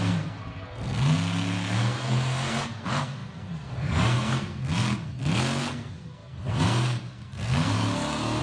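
Monster truck engine revving hard again and again, about ten times, each rev rising and falling in pitch, the loudest ones with a harsh full-throttle exhaust rush.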